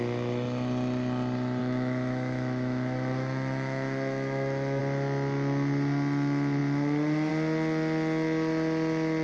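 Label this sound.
fire pump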